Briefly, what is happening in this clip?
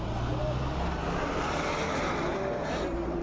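Motorcycle engine running as the bike pulls away from a stop.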